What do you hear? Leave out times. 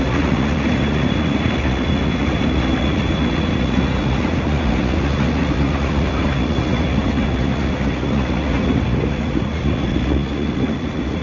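High-speed catamaran ferry under way: a steady drone of its engines mixed with the rush of churning wake water, and a thin high whine over it.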